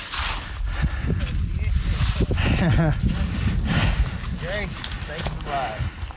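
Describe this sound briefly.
Footsteps crunching along a dry, leaf-strewn dirt and sandstone trail, with wind rumbling on the microphone and snatches of indistinct voices.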